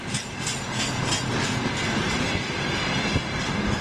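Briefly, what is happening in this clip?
Container flatcars of a freight train rolling past at speed: a steady rumble of steel wheels on rail with clickety-clack over the rail joints.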